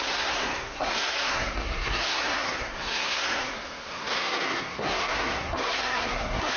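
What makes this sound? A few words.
broom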